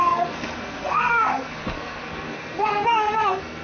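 A baby making high, drawn-out cooing sounds: three separate calls, the middle one rising and then falling in pitch.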